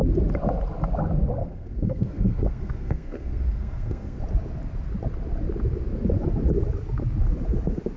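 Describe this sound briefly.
Muffled underwater sound picked up by an action camera submerged in the sea: low rumbling and gurgling of water moving against the camera housing as the swimmer moves.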